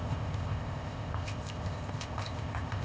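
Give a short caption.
Wooden spoon scraping and tapping rice out of a bowl into a steel pot of boiling broth. Many small irregular clicks sound over a steady low hum.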